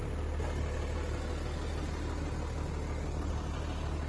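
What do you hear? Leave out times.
2007 New Holland T7050 tractor's six-cylinder diesel engine running as the tractor drives.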